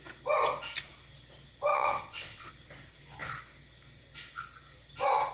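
A dog barking in short single barks spaced a second or more apart: three clear barks and a fainter one between the second and third.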